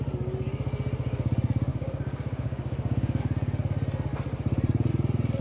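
Small motorcycle engine running at low speed, a steady, rapid putter of even firing pulses.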